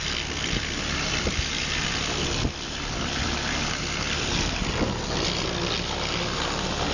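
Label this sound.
pressure washer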